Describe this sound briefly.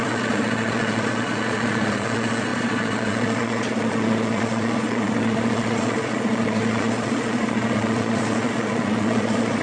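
Metal lathe running steadily under power while a single-point tool cuts internal threads in the bore of a chuck backing plate.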